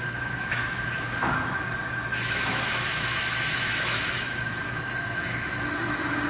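Machinery noise in a robotic drilling cell: a steady low hum and a constant high whine. About two seconds in, a hissing rush starts and lasts about two seconds.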